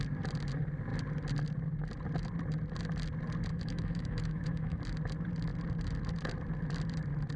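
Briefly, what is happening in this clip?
Steady rumbling noise of a bicycle rolling along a concrete path, picked up by a bike-mounted action camera. It is tyre and wind noise with a low hum, and small clicks and rattles run through it from bumps in the path.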